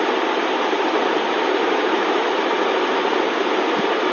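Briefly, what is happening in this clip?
Steady rushing noise with no clear pitch, holding at an even level.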